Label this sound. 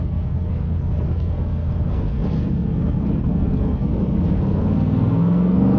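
car engine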